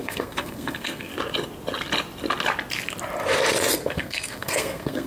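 Close-miked eating sounds of noodles and soft tofu stew: wet chewing with many small mouth clicks, and about three seconds in one loud, hissing slurp of noodles.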